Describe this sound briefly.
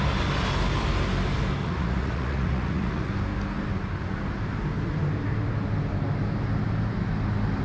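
Busy city street traffic: motor vehicle engines running close by with a steady low hum.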